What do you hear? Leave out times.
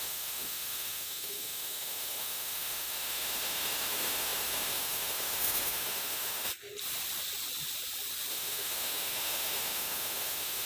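CO2 laser cutter cutting a wooden sheet: a steady hiss of air-assist air blowing from the cutting-head nozzle.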